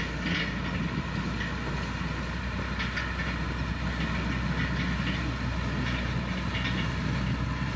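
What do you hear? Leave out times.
LiuGong motor grader's diesel engine running under load as its blade pushes gravel and soil, with steady crunching and clattering of stones.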